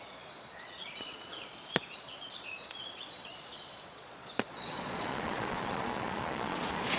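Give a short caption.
A small songbird sings a quick run of short, high chirping notes over a faint background hiss, with a few sharp clicks.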